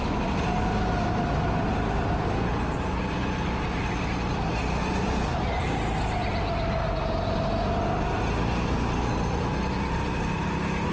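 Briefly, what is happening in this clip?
A go-kart's motor heard from on board, its pitch rising and falling again and again as it speeds up on the straights and slows for the corners, over constant running and road noise.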